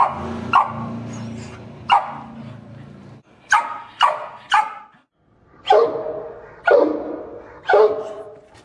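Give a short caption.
A dog barking repeatedly: short single barks in quick groups of two to four, with pauses between the groups.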